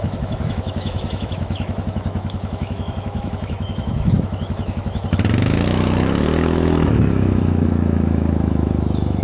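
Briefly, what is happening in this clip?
An engine running steadily, with a fast pulsing beat.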